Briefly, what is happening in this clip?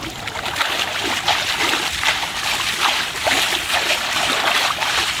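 Shallow water splashing and trickling in irregular surges as hands and legs work through a flooded paddy and a net trap is hauled up.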